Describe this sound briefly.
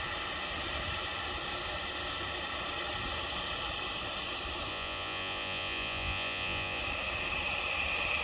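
An airliner's engines running as the plane passes.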